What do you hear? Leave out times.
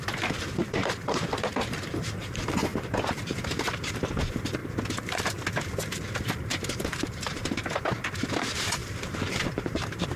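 Scattered knocks, bumps and scrapes of furniture (armchairs and a small fridge) being shifted and carried about on a concrete workshop floor.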